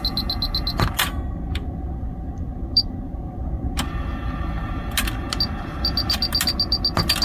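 Several sharp clicks of the front-panel buttons being pressed on a Pioneer KEH-M7400RDS cassette car stereo with its output turned right down. Under them are a faint hum and a faint, fast, high ticking that fades in and out.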